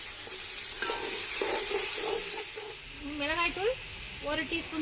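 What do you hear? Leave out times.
Chopped tomatoes and onions frying in oil in an aluminium pot.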